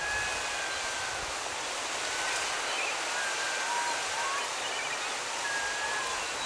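Steady hiss of white water rushing over a small waterfall on a salmon creek, with faint short high-pitched calls over it.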